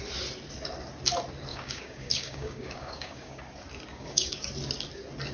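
Close-miked mouth sounds of a person chewing a handful of chicken biryani, with short wet smacks and clicks every second or so. A faint low hum runs underneath.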